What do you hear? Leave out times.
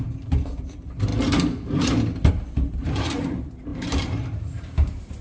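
Wooden wardrobe drawers being pulled open and pushed shut again and again on their runners.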